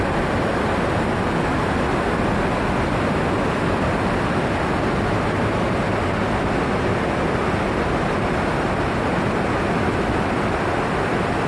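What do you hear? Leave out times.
The Beas River in flood: a swollen, silt-laden torrent rushing over and between boulders, making a loud, steady rush of water that never lets up.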